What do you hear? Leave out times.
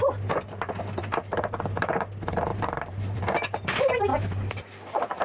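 Wooden spoon beating butter and caster sugar in a glass mixing bowl: a fast, irregular run of knocks and scrapes against the glass as the mixture is creamed.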